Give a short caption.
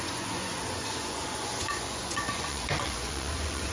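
Onion pakoras deep-frying in hot oil with a steady sizzle. A wooden slotted spoon knocks against the steel kadai a few times as the fried pakoras are lifted out.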